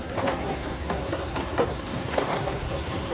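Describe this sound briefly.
Small electric motors of a VEX competition robot whirring as it drives and runs its block intake, with a few sharp knocks of plastic blocks, over a steady background din.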